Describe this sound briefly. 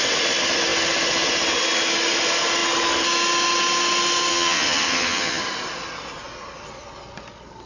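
Electric mixer beating cream cheese frosting, its motor running with a loud, steady whine.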